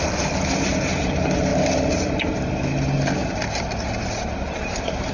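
Low, steady rumble of a car engine idling, heard inside the car, with light crinkling of sandwich wrappers and a small click about two seconds in.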